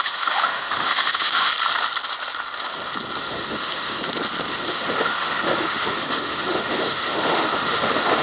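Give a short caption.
Kona Cindercone mountain bike rolling fast down a wet gravel track: tyres crunching and spraying grit, the frame rattling, with wind rushing over the head-mounted camera's microphone.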